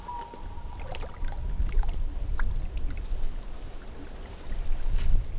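Shallow water splashing and lapping around hands as a bass is released at the shoreline, with scattered small drips and clicks over a heavy low rumble that swells twice.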